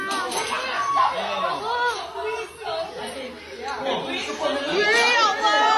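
Several people talking over one another, a murmur of chatter with no single clear voice.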